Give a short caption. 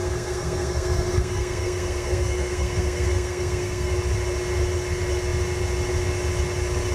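KitchenAid Artisan stand mixer running steadily, its wire whisk beating chunks of cold butter into flour in the stainless steel bowl to make pie crust dough. The motor gives a steady hum with one clear held tone.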